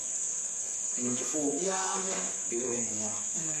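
A steady, unbroken high-pitched insect trill, like crickets, under quiet talk.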